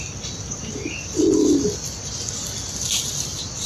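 A dove cooing once, about one and a half seconds in, over a steady high drone of insects. A short sharp click comes about three seconds in.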